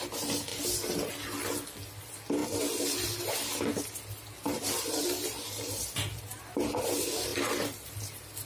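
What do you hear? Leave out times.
Wooden spatula stirring and scraping rice and whole spices through hot oil in a metal pot, with a light sizzle.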